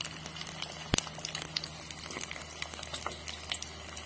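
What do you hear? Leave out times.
Egg frying in a small nonstick pan, sizzling with many small irregular crackles and pops.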